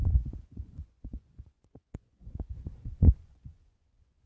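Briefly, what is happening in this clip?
Irregular low thumps and rumbling close to the microphone.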